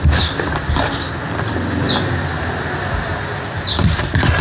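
Spoon and fork clicking and scraping against an aluminium foil food tray while food is scooped up, with chewing. There are sharp clicks just after the start and a cluster of them about four seconds in.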